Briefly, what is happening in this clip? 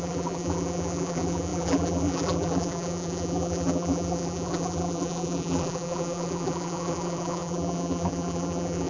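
Heavy engine running steadily at an even idle-like pace.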